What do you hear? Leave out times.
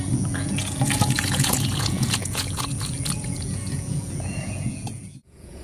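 Thick curry pouring from a metal pot into a steel bowl, with wet spattering and small metal clinks.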